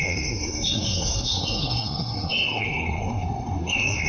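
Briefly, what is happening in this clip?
Birds calling.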